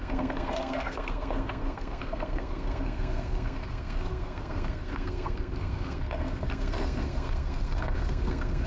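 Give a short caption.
Mountain bike riding on a dirt road: tyres rolling over gravel with a steady low rumble, and the bike rattling with scattered sharp clicks and knocks over bumps.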